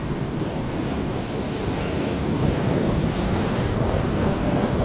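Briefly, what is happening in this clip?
Strong wind buffeting the microphone over the steady wash of surf on the beach.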